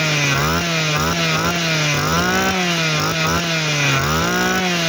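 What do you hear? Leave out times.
Tanaka 20cc two-stroke brush-cutter engine running on the bench.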